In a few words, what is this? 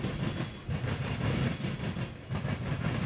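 freight train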